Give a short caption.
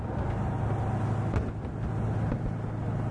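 Fireworks display.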